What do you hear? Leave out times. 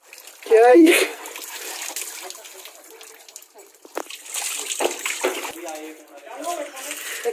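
A stiff plastic brush scrubs a cow's wet hide, with water splashing and trickling, as it is washed by hand.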